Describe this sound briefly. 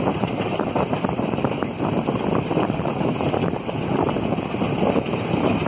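Passenger train coach running at speed: a steady rumble with constant irregular clatter of wheels over the rails, with wind on the microphone.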